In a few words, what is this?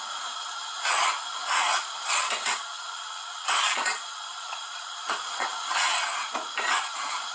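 spoon stirring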